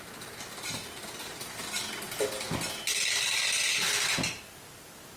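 Bicycle freehub ratchet ticking rapidly for about a second and a half as the crank is turned on the stand-mounted gravel bike, after a few faint light clicks.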